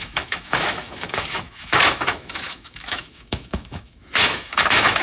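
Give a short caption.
Irregular rustling and crinkling of a folded paper map as a cat paws at it and a feather wand toy, with sharp crackles.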